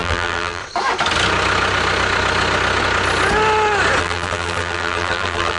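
A small engine running steadily. It dips just under a second in and picks up again, and a short pitched tone rises and falls about three and a half seconds in.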